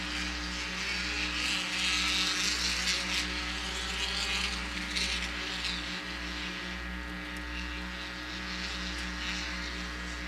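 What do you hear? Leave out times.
Engines of several off-road racing buggies running at speed around a dirt short-course track, a fairly steady mixed engine drone.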